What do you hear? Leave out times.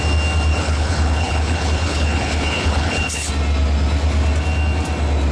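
Reading & Northern EMD diesel locomotives running past at close range.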